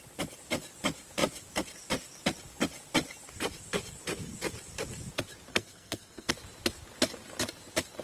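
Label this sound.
digging tool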